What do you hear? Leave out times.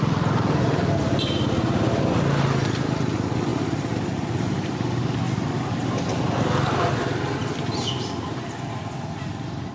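A steady low rumble, like distant road traffic, with two brief high squeaks.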